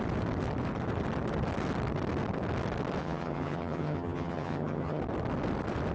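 Steady wind rushing over the microphone from a moving vehicle, mixed with the vehicle's engine and road noise.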